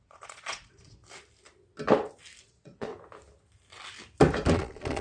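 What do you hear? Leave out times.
Mandarin tangerine peel being torn off by hand in short, irregular rips and crackles.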